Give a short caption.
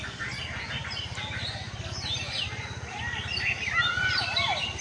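Many birds chirping and calling at once, a busy, irregular run of short chirps with some brief rising and falling whistles.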